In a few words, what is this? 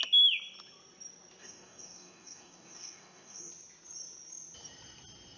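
songbird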